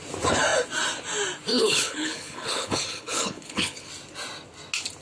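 Heavy, irregular breathing and gasps from a person, in a run of noisy breaths. The loudest come about half a second and one and a half seconds in, with a brief voiced moan around the second one.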